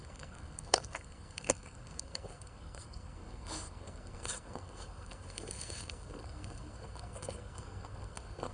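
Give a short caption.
Close-miked chewing and biting of boiled pig ear, with frequent short crunches and wet clicks of the mouth.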